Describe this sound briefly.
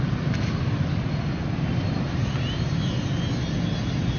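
Steady low outdoor background rumble.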